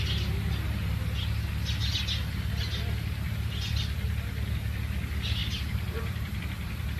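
Birds chirping: short, high chirps repeating every second or so over a steady low rumble.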